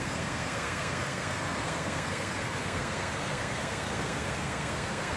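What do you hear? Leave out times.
Steady, loud rush of a waterfall running high after heavy rain, the full, muddy flow pouring into its plunge pool and churning through rapids below; an even noise that does not change.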